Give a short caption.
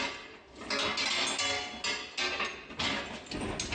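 Metallic clicking and clanking as a hydraulic engine hoist is pumped to lift the engine out of a John Deere 317 garden tractor.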